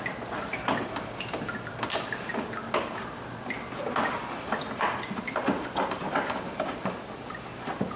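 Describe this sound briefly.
Ratchet with a 10 mm socket clicking as a washer-bottle mounting bolt is backed out.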